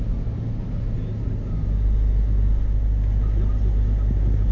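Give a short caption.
Toyota Land Cruiser Prado running, first heard close beneath the car as a loud rushing noise over a deep rumble.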